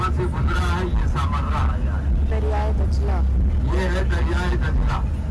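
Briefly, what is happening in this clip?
Steady low rumble of a bus in motion, heard from inside the passenger cabin, with people talking over it.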